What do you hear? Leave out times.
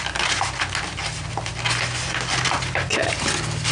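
A sheet of letter-size paper being folded and handled by hand while an origami box is shaped: scattered crinkles, soft rustles and small paper clicks.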